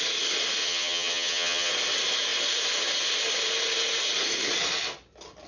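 Bullet-style personal blender running for about five seconds, chopping fresh mint leaves and stems in a little water: a loud, steady whir with a faint high whine that starts with a click and cuts off suddenly, followed by a few short clicks as the cup is handled.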